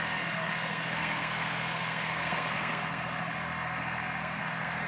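Renault 56 tractor engine running steadily at low, even revs.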